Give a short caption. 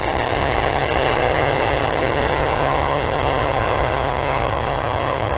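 Class 221 Super Voyager diesel-electric multiple unit approaching and passing at speed.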